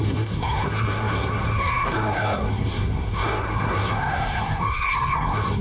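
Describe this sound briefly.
Five-day-old Labrador retriever puppies squeaking and whimpering while they nurse.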